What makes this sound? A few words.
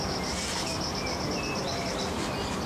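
insect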